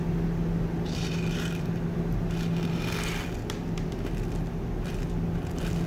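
Small steel balls shifting and rattling faintly inside a wooden clock counterweight box as it is handled, with a couple of brief rustles and a few small clicks over a steady low hum.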